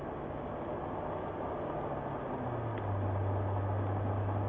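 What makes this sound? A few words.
siren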